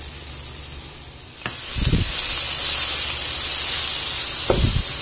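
Chopped onion sizzling in hot oil in a non-stick frying pan as it is stirred with a wooden spatula. The sizzle is faint at first and turns loud and steady about one and a half seconds in, with two soft thumps along the way.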